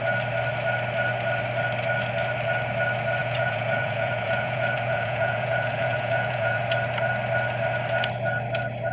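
Model trains running along a home layout: steady motor hum and rumble on the track, with a steady high tone that starts pulsing rapidly near the end.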